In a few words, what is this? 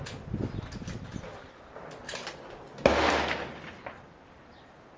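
rifle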